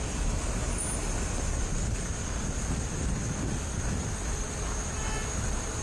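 Steady traffic noise from a jammed road: a queue of cars, trucks and buses standing and idling.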